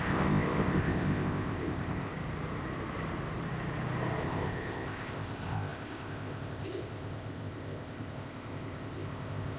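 Street traffic on a wet road: a steady hiss with the low hum of vehicle engines, strongest in the first half, as motor scooters and cars pass.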